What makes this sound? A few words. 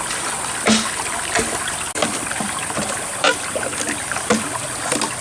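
water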